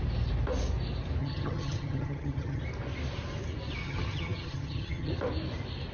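Rice and curry being mixed by hand on a steel plate, with soft scraping, and two sharp clinks of tableware, one about half a second in and one near the end.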